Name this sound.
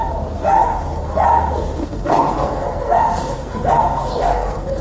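dog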